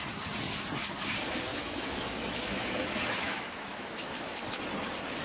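Steady rushing noise of fire hoses spraying water onto a burning building, with short crackles in the middle.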